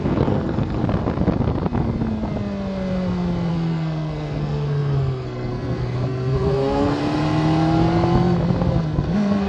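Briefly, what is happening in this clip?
Sport motorcycle engine heard from on board at track speed.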